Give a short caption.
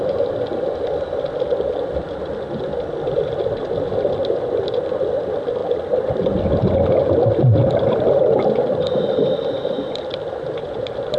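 Muffled underwater ambience picked up by a camera in the sea: a steady wash of water noise.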